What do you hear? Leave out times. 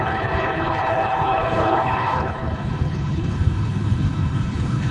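A Norfolk Southern diesel locomotive's air horn sounds two long chime blasts as the train approaches.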